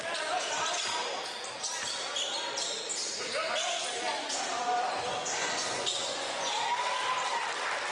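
A basketball being dribbled on a wooden gym floor during play, with players' voices calling out, all echoing in a large hall.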